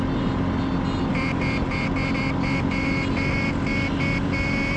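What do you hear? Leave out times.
Vespa scooter engines running steadily on a group ride. Over them come quick runs of short, high-pitched beeps, like horn toots.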